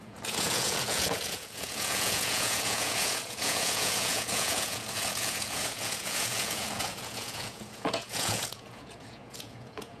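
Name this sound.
water tap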